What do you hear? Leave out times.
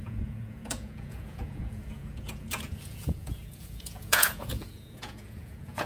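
Scattered clicks and metallic clinks of a screwdriver and a spring being worked on a lawn mower's drive-cable bracket.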